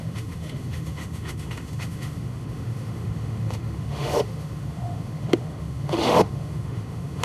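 Cotton embroidery floss being drawn through 14-count aida cloth in two rasping pulls, the second the louder, with two sharp clicks of the needle going through the fabric. A low steady hum runs underneath.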